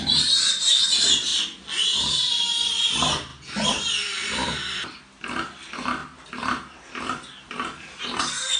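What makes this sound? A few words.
pig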